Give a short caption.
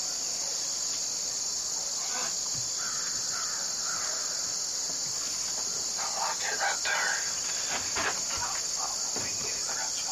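Steady, high-pitched chorus of crickets.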